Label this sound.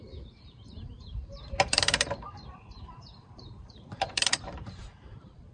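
ratchet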